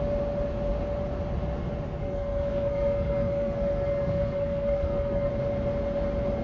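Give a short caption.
Steady road and traffic noise at highway speed beside a semi truck pulling a livestock trailer.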